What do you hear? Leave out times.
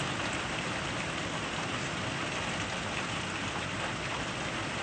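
Steady rain falling during a thunderstorm, heard through a window.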